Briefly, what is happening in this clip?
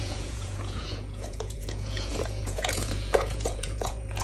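Dogue de Bordeaux puppy chewing a treat.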